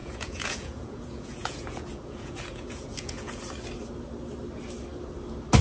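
Soft rustling and light clicks of dog toys (a plush toy, tennis balls and socks) being handled, over a faint steady hum; a single dull thump near the end is the loudest sound.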